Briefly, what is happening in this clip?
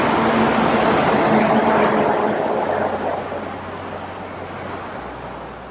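Street traffic noise.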